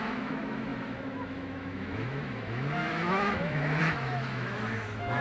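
Race car engines running hard on a dirt track, their pitch rising and falling with each gear change.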